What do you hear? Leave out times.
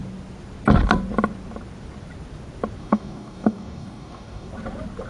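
Canoe paddling: a wooden paddle dipping and dripping.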